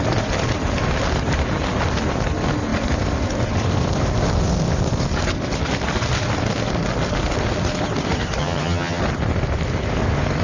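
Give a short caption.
Jet boat running at speed up a shallow river: a steady, loud mix of engine and water-jet noise and rushing water, with heavy wind buffeting the microphone.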